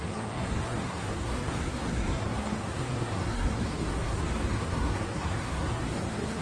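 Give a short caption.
Water pouring over a dam spillway and waterfall.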